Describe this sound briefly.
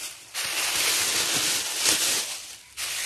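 Plastic grocery bags and packaging rustling and crinkling as items are handled and moved, in stretches broken by two short pauses.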